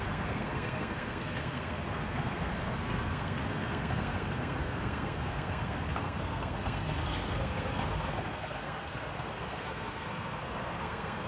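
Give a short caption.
CP freight train of autorack cars rolling past, a steady rumble of wheels on the rails.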